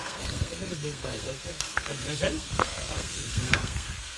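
Pieces of salted pig's trotter sizzling in a large aluminium pot over a wood fire. They are stirred with a long metal spoon that scrapes and clicks against the pot now and then.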